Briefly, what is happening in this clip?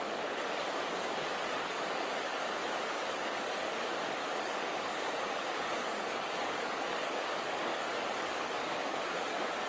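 Creek water running over a shallow rocky riffle.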